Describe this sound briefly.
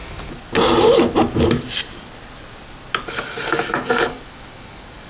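Steel caseback being fitted and screwed onto a Rolex Milgauss case, with scraping, rasping metal-on-metal strokes in three bursts. The longest burst comes first.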